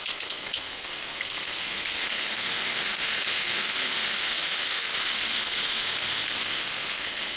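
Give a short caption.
Badger feeding: scattered sharp crunching clicks of its teeth on the food, over a steady hiss.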